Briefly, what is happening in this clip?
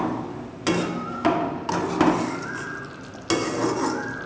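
Steel ladle stirring and scraping a thick peanut-masala curry with stuffed brinjals in a metal kadai, about a dozen strokes, some with a brief squeak.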